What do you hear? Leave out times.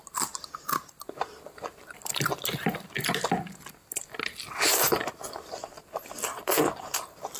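Close-miked mouth sounds of someone eating curry and rice by hand: chewing with many irregular sharp clicks and wet bursts.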